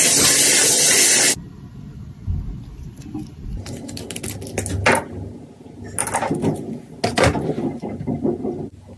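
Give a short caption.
Bathroom sink tap running steadily.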